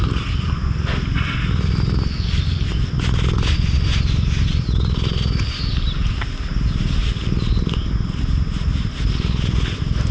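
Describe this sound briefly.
Orange-and-white cat purring steadily, a continuous low rumble, as it is stroked under the chin and on the head.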